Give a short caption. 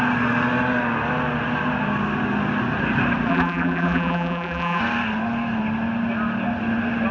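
Streetstock race cars' engines running hard at high revs around a speedway track, several engines overlapping.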